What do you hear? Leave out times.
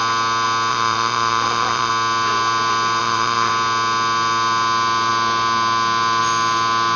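ARB high output air compressor running steadily, a constant buzzing drone at a fixed pitch, as it pumps air through a coiled hose into a flat tire.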